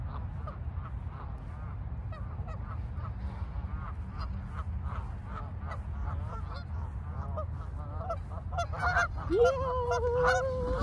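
Flock of Canada geese honking, short calls at first and then a dense chorus of honks as the birds start to take flight near the end. Over the last couple of seconds a person's long drawn-out call carries across the honking.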